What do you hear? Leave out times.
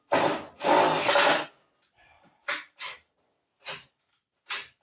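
Power drill run in a series of short trigger bursts, about a dozen.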